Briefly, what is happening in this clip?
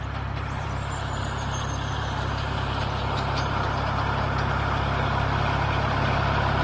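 Kubota L3608 diesel tractor engine running steadily while pulling a six-disc plough, growing louder as it comes closer. A few short bird chirps sound above it.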